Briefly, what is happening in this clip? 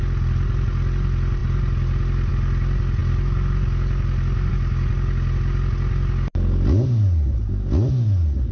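Kawasaki ZX-14R's inline-four engine idling steadily through an Akrapovic carbon slip-on exhaust.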